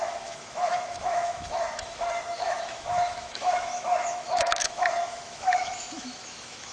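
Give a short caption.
A puppy barking repeatedly in short, high yips, in bouts with pauses.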